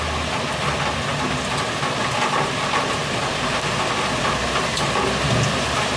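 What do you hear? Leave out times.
Street ambience fading in slowly from silence: a steady hiss with scattered sharp ticks and crackles.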